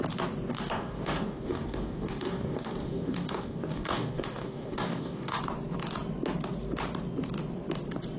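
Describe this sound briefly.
Crunching of uncooked brown rice grains being chewed.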